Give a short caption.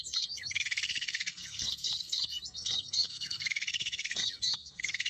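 Bird-lure recording: dense, overlapping high chirps and trills of many small songbirds mixed together, going on without a break.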